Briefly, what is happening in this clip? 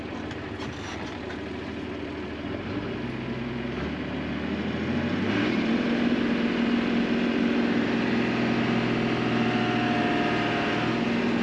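John Deere tractor engine running steadily.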